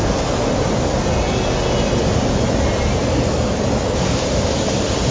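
A steady, loud rushing noise with no distinct knocks or cracks in it.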